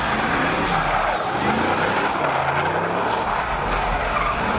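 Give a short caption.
A car spinning its tires on pavement, with a steady screech while the engine revs in repeated rising sweeps.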